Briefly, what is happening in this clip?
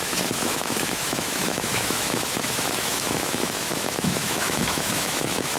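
Steady rain falling on surfaces, with a dense, even patter of drops.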